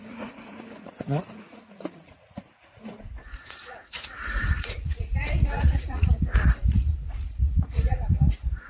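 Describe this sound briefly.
Indistinct voices of several people talking in the open.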